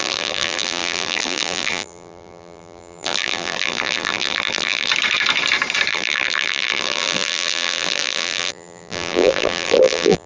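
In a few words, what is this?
frying oil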